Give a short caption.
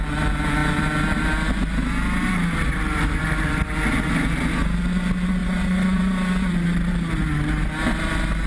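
IAME X30 125 cc two-stroke kart engine at full throttle on a hot lap.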